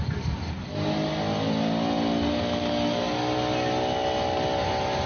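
A motor vehicle's engine runs with a steady droning hum from about half a second in, its pitch sagging slightly in the second half. A short knock comes about four and a half seconds in.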